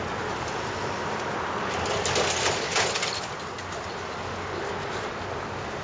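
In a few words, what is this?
traffic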